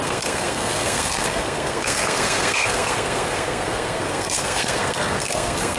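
Fraser River rapids rushing steadily, with several short clicks and knocks scattered through.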